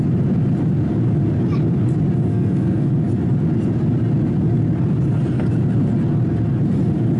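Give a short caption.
Steady drone of a Boeing 787-8 in flight, heard inside the passenger cabin: engine and airflow noise, deep and unbroken, with a faint steady hum above it.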